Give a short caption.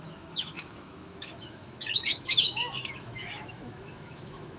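Small birds chirping in short, shrill, scattered calls.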